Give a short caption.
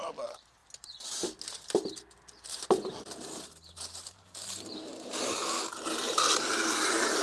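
Metal scraping and rubbing on the brick hearth of a wood-fired oven as a metal tool and the oven's iron door are worked in its mouth, in irregular strokes with short knocks and clicks.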